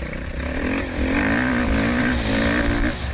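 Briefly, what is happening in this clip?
Kawasaki KX450F single-cylinder four-stroke motocross engine revving hard in about four bursts and dropping back between them as the bike accelerates and slows around a dirt track, heard from the rider's helmet. A few sharp knocks come in between, with a steady low rumble of wind on the microphone underneath.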